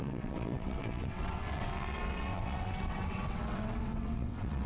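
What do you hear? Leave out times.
Sport motorcycles racing on a road circuit, engines held at high revs and climbing steadily in pitch as they accelerate.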